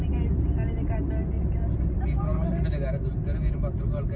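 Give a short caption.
Steady low engine and road rumble inside a moving car's cabin, with people talking on and off over it.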